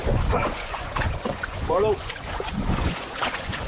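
Wind buffeting the microphone while canoes are paddled on open loch water, with faint paddle strokes. A voice calls out briefly about two seconds in.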